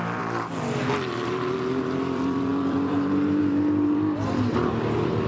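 Sprint-race cars accelerating hard down the strip. The engine note drops in pitch as the car passes close just under a second in, then climbs slowly as it pulls away, with a brief dip at a gear change about four and a half seconds in.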